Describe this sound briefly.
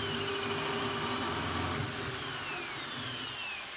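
Electric drill boring a 2.2 mm hole into a hardened steel hand tool, a steady whine with the bit grinding through the metal.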